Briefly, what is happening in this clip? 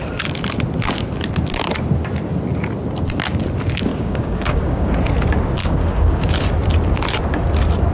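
Dry birch bark being torn and peeled off a dead birch stump by hand.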